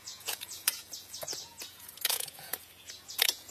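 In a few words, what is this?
chopsticks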